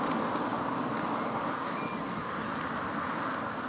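Steady rush of storm wind, easing slightly toward the end.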